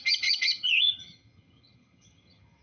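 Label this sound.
magpie-robin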